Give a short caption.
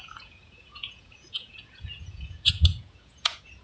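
A few sharp clicks and soft knocks of a selfie stick tripod's phone holder being handled and clamped on, with faint bird chirps in the background.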